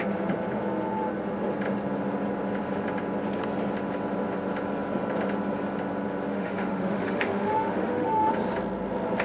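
An SNCF B 81500 AGC bi-mode train under way, heard from on board: a steady running rumble with a few steady tones, and a few sharp clicks scattered through it.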